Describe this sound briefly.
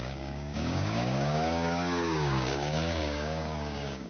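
Trials motorcycle engine revving hard, its pitch rising and falling several times as the throttle is worked.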